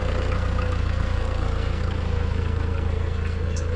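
An engine idling steadily, a low even drone with no change in speed.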